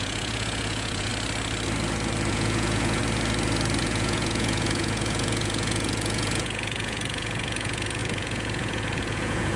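Motorboat engine running steadily under way, a constant low drone, with the rush of wind and water from the boat's wake; the hiss thins a little about six and a half seconds in.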